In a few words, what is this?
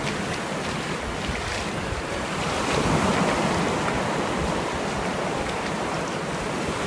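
ocean surf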